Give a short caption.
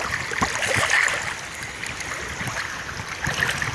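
Shallow sea water sloshing and splashing around the legs of people wading through it, a continuous wash dotted with small irregular splashes, with wind buffeting the microphone.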